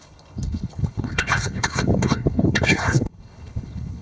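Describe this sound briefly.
Soaked rice and water poured from a metal bowl into a pot, splashing and trickling.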